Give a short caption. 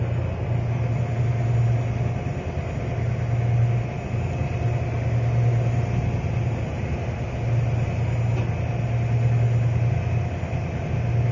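A fishing boat's engine running steadily.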